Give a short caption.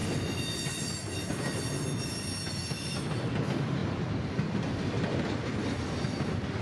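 Double-stack container freight train rolling steadily past: wheels clicking over the rail joints, with several spells of high-pitched wheel squeal in the first two-thirds.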